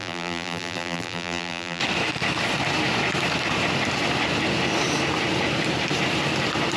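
Pickup truck engine idling steadily, with a few light clicks and taps over it.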